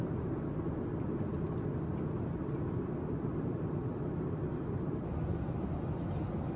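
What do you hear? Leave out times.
Steady cabin noise of an Airbus A330-900neo airliner in flight: a constant rumble of airflow and engines.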